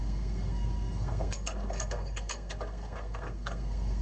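Pinion yoke on a Shuttlewagon's drive axle rocked and turned by hand, giving a quick run of metallic clicks and clunks as the pinion takes up its play, checked against tolerance and judged about within spec. A steady low mechanical rumble runs underneath.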